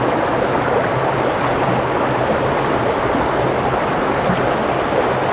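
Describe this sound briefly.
A shallow brook riffle rushing and splashing over rocks close to the microphone, a steady, unbroken rush of water.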